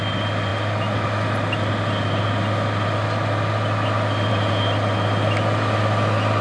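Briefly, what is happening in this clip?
International 1566 tractor's turbocharged six-cylinder diesel running steadily under load while pulling a disk harrow, a steady low drone under a rougher mid-range noise.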